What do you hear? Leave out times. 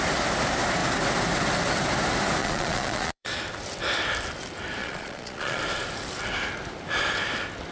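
Steady rushing of a rocky mountain river and stream.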